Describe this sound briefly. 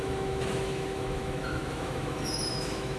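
Vina Roaster commercial drum coffee roaster running: a steady mechanical hum of its motors and fans with a constant tone held throughout.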